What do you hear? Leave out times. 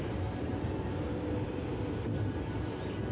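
Steady low rumble of shopping-mall ambience.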